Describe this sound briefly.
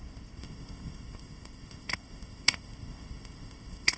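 Computer mouse clicking.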